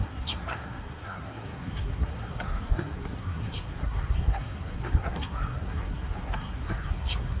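A distant flock of waterfowl honking, many short arched calls overlapping, with sharp high bird calls scattered through, over a low rumble.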